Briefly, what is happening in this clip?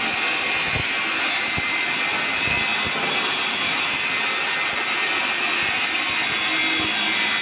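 Handheld electric angle grinder with an abrasive cut-off disc cutting through a flat metal bar: a steady, loud high-pitched whine and grinding hiss as the disc bites into the metal.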